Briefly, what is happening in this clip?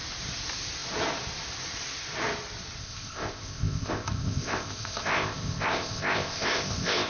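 Narrow-gauge steam locomotive starting away with its train.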